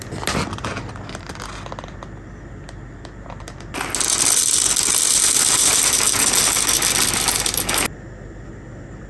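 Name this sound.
coffee beans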